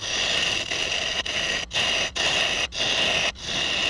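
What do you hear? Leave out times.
Turning tool cutting into a spinning maple burl bowl blank on a lathe: a loud hissing scrape of wood being cut, broken by frequent short gaps between passes.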